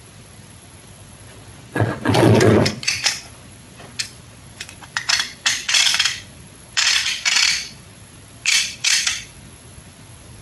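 Small screw clamp being handled and tightened onto a glued wooden block. A scrape comes about one and a half seconds in, then several short bursts of sharp rasping clicks.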